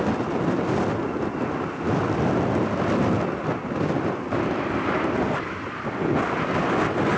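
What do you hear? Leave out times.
Boeing 777-300 jet engines on the landing roll just after touchdown.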